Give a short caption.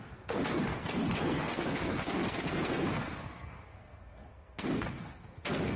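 Firecrackers packed inside a burning Ravan effigy going off in rapid, continuous strings of sharp bangs.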